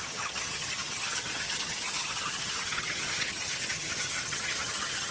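Steady gush of water pouring from a wall pipe and splashing onto a tiled pool floor and over a person's head as she rinses under the stream.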